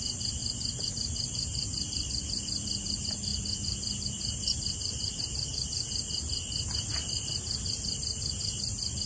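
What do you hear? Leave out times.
Night insect chorus of crickets.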